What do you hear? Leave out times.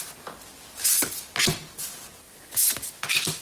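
Tarot cards being dealt from a deck in hand onto a wooden tabletop: irregular light taps and slaps, several in quick clusters, as each card is set down.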